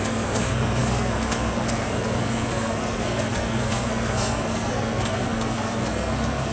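CrossCountry Voyager diesel multiple unit pulling away, its underfloor diesel engines giving a steady drone with a low hum, and a few light clicks from the wheels on the track. The lower hum drops away near the end.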